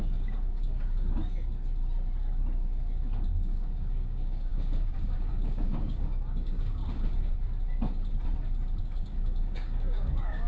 Shulin Dist., New Taipei City, Taiwan - In railcar
from Fuzhou Station to Shulin Station, In railcar
Binaural recordings
Sony PCM D50 + Soundman OKM II